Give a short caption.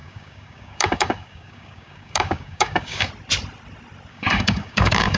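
Computer mouse clicking.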